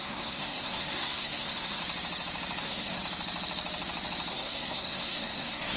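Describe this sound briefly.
Belt-driven circular saw bench running steadily while ripping a coconut-palm log lengthwise, its drive running with a fast knocking throb. The tone changes a few times as the blade enters and leaves the wood.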